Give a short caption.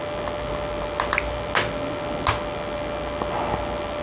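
A few short, sharp plastic clicks as a thin hard plastic case is pried off a Xiaomi Mi5 phone by hand, over a faint steady hum.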